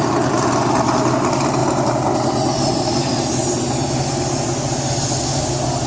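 Engine running steadily at an even pitch, with no revving.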